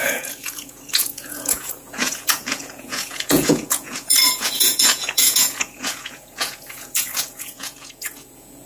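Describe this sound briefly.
Close-up eating of stone crab.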